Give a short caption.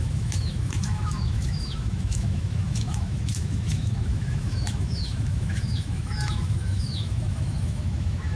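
Birds chirping and calling on and off over a steady low rumble, with scattered sharp clicks and crackles.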